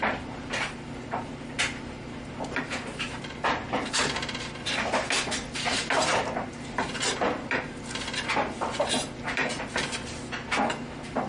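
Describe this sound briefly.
Kitchen knife chopping cooked chicken breast on a wooden cutting board: irregular knocks of the blade on the wood, some in quick runs, over a steady low hum.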